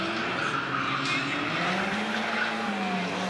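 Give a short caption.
Car engine revving up and down over and over as the car drifts, its tyres squealing and skidding in about four long bursts.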